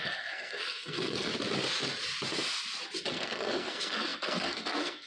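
Polystyrene packing foam being handled and shifted in a cardboard box, with continuous crunching and rubbing and a few sharper knocks near the end.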